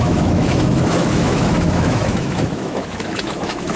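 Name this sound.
wind and water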